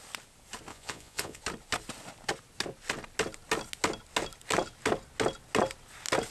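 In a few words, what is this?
wood chopping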